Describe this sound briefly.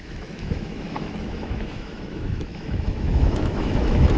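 Wind buffeting the microphone of a camera on a mountain bike, mixed with tyres rolling over a packed dirt trail and knocks from bumps.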